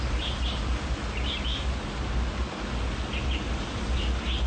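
Small birds chirping: short high calls in little clusters of two or three, every second or so, over a steady low rumble.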